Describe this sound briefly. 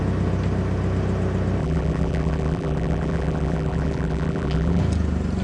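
Hyster forklift's Continental Y112 four-cylinder engine running steadily.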